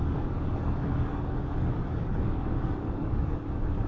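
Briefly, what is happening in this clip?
Motorcycle engine droning steadily at highway cruising speed, mixed with heavy wind rush on the microphone.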